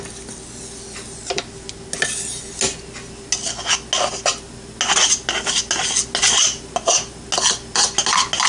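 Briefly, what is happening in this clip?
A utensil scraping and tapping against a stainless steel stand-mixer bowl and its beater to knock sticky peanut butter loose.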